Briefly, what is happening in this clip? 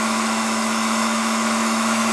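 Small hobby table saw with a small circular blade running at full speed with a steady hum.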